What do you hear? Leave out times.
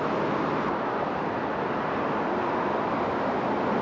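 Steady road traffic noise, with a car idling close by.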